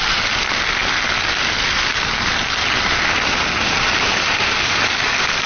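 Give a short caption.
Bicycle tyres rolling over gravel: a steady crunching hiss with a few sharp clicks of stones now and then.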